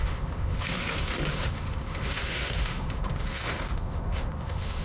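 Dry leaf litter and twigs crunching and snapping underfoot on a boat deck, in three short crunchy bursts about a second apart.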